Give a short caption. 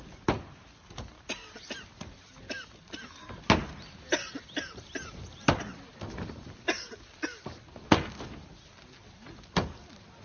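Aikido breakfalls and throws on padded mats over a raised wooden stage: an irregular string of sharp slaps and thuds as bodies and hands strike the mat, several of them loud.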